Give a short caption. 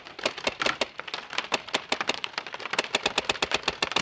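Paintball markers firing in rapid volleys of sharp pops, some close and some across the field.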